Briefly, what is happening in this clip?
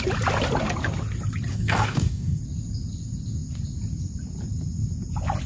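Scattered splashes and sloshes of water against a canoe as a handline is cast and worked, with a few sharp knocks.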